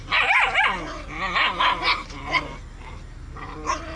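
Puppy barking while squabbling with a littermate. A loud flurry of high barks with rising and falling pitch comes in the first second, then a string of shorter barks, and one more bark near the end.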